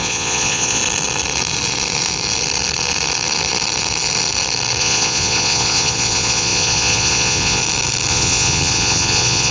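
Sanjoe NBC 500 MIG welder's arc running a continuous bead on 8 mm steel plate with 1.2 mm wire, at about 160 A and 21.5 V: a steady, even crackling hiss.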